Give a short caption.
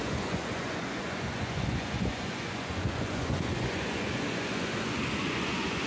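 Muddy floodwater rushing in a fast torrent and spilling over a drop in a wide sheet: a loud, steady rush of water.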